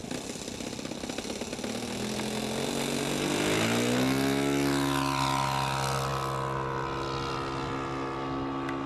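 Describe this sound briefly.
Engine and propeller of a radio-controlled Ju 87 Stuka scale model plane.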